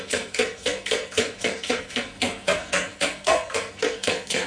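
Pancake batter being beaten by hand in a mixing bowl: a fast, even rhythm of about four to five strokes a second, each a sharp clack of the utensil against the bowl.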